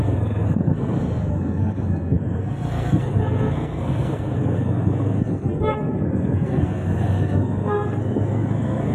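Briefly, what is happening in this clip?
Motorcycle riding through town traffic: a steady low rumble of engine and road.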